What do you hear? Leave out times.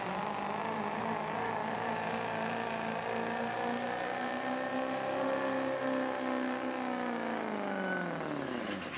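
Turbocharged diesel pickup engine at full throttle, pulling a weight-transfer sled. It runs at steady high revs with a thin high whistle.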